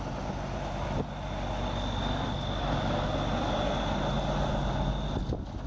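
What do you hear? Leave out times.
An engine on a spreader truck running steadily.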